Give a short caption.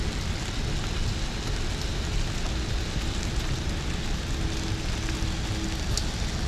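Steady rain falling on wet city pavement: an even hiss with scattered drip ticks.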